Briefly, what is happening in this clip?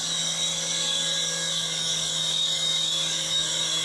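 Toy remote-control helicopter's small electric rotor motors running with a steady high-pitched whine.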